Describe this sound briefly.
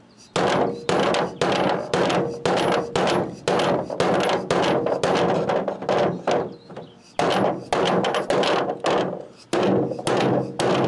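Dead blow hammer tapping a bushing into a sway bar end link resting on a ribbed bed liner.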